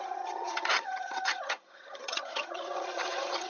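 Hens in the coop making long, drawn-out, steady calls, two of them with a short break just before the midpoint, mixed with sharp clicks and knocks.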